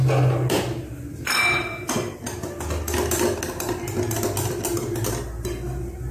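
Wire whisk clicking against the sides of a glass bowl, about five quick taps a second, while flour is beaten into a liquid batter. A single sharp, ringing clink on the glass comes about a second in.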